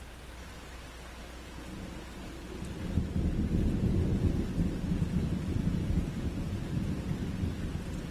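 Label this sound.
thunder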